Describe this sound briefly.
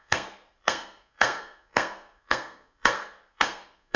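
A faint tick.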